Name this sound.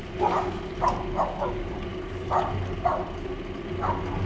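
dog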